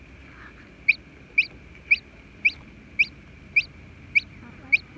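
Chick peeping from inside its hatching egg: a steady run of short, high peeps, about two a second.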